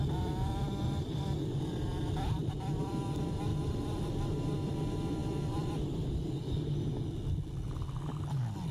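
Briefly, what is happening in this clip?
Off-road dirt bike engine running hard over a steady rushing noise.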